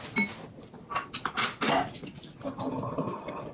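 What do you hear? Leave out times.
Close-up eating sounds: chewing and mouth clicks on grilled skewered meat, with light clinks of a spoon and skewer against the dishes.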